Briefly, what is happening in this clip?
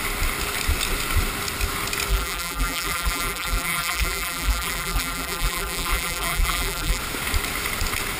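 Dog sled gliding along a packed snow trail: the runners hiss over the snow while the sled knocks and rattles over the bumps, with frequent irregular low thumps and a few sharp clicks.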